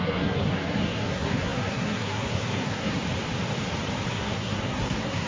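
Waterfall and white-water rapids rushing steadily and loudly. The river is running high and fast after days of heavy rain.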